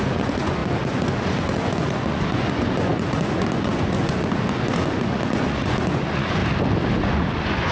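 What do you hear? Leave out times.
Aerial firework shells bursting in a dense barrage: a continuous, unbroken run of bangs and crackling.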